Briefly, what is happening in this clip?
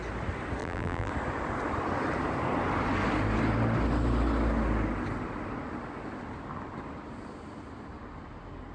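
Street traffic noise, with one motor vehicle passing.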